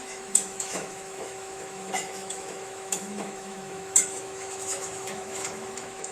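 Gulgule fritters deep-frying in hot oil in a kadhai with a steady sizzle, while a slotted metal spatula knocks and scrapes against the pan as the fritters are turned: several sharp clicks, the loudest about half a second in and just past the middle. A steady hum runs underneath.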